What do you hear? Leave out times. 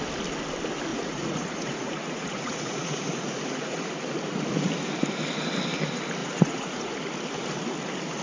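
Shallow river current running over rocks, a steady rush of flowing water.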